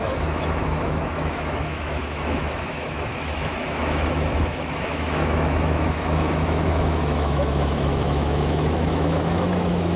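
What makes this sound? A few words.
diesel engine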